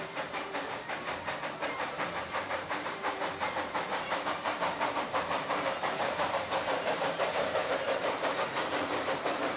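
Exhaust chuffs from a 1940 ČKD 0-4-0T narrow-gauge steam tank locomotive working a passenger train, a quick even beat of about four a second that grows louder as the engine approaches and passes.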